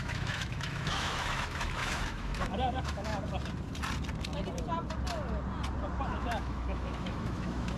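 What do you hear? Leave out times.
Crushed aluminium cans clattering and scraping on asphalt as they are gathered up by hand and pushed along with a stick: many small irregular clicks and rattles. Steady traffic rumble and voices underneath.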